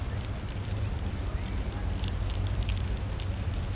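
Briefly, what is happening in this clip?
A steady low mechanical hum.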